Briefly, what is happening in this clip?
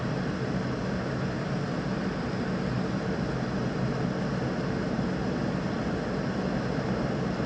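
Steady cabin noise of a McDonnell Douglas MD-88 in its climb after takeoff: its two tail-mounted Pratt & Whitney JT8D turbofans running at climb power, mixed with rushing air, with a low hum underneath.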